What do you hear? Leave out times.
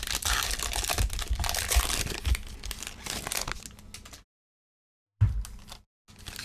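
Plastic wrappers of Topps 2021 Series 1 baseball card packs crinkling and tearing as they are opened by hand, in a dense run of crackles.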